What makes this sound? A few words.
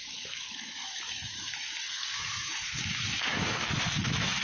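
water fountain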